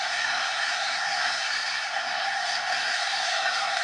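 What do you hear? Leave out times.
Honda NSR 50's small two-stroke engine running steadily at cruising speed, with a constant rush of riding wind.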